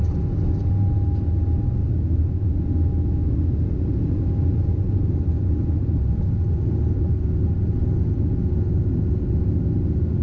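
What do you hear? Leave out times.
Cabin noise of a Boeing 777-300 taxiing: a steady deep rumble of the engines and rolling gear.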